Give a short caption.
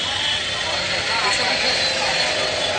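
Steady engine noise running throughout.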